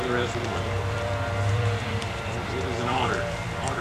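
A low, steady engine drone that swells briefly around the middle, under faint murmured voices.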